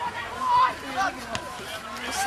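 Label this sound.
voices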